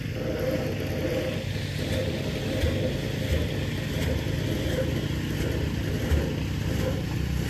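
A motor vehicle running steadily, a continuous low engine and road rumble.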